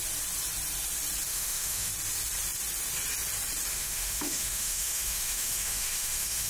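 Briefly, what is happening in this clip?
Grated carrot halwa sizzling steadily in a nonstick frying pan.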